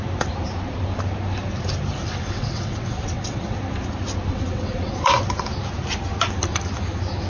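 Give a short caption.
Light scraping and rustling of hands scooping dry, decayed alfalfa soil out of a plastic bucket and filling small coffee cups.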